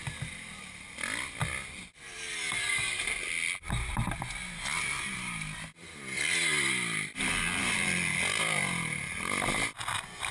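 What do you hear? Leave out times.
Dirt bike engines revving up and down as bikes ride past, their pitch repeatedly rising and falling, with a few sharp knocks.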